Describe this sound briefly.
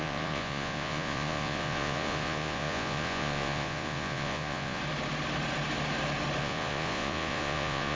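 Tractor engine running steadily at working speed, driving a silo blower that is taking chopped haylage from a self-unloading forage wagon.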